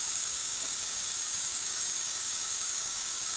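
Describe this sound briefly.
Sawmill band saw ripping lengthwise through a log of white teak (gmelina): a loud, steady high-pitched whine over a hiss of blade and sawdust.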